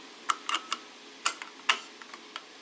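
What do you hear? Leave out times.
Sharp metal clicks and clacks of a Remington Model Four semi-automatic rifle's detachable box magazine being pushed into its well and worked by hand. The clicks come in three quick clusters.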